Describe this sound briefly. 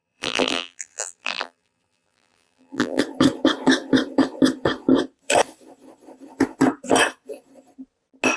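A metal spoon stirring sugar in a small bowl, clinking quickly and evenly against the bowl's side.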